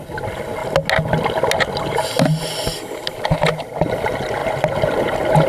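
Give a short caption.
Scuba diver breathing through a regulator underwater, heard through a waterproof camera housing.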